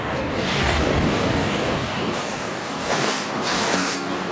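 Small shore-break waves breaking and washing over the sand in the shallows, swelling twice, with wind rumbling on the microphone in the first half.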